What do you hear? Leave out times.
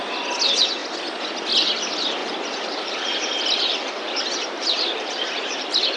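A car's engine passing fast.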